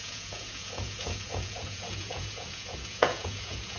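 Mushrooms sizzling steadily in oil in a frying pan on a gas hob. From about a second in comes a quick run of knife taps on a cutting board, about six a second, as garlic cloves are cut, then a single sharper knock near the end.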